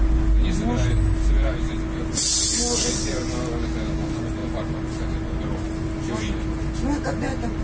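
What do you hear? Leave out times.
Solaris Trollino II 15 AC trolleybus heard from inside, its electric traction motor whining up in pitch as it pulls away and falling as it slows, over a steady hum.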